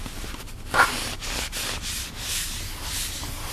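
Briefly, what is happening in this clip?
Chalk on a small wooden-framed chalkboard.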